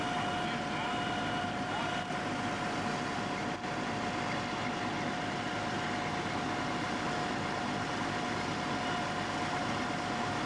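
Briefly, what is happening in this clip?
A vehicle engine idling steadily, with a constant high whine on top.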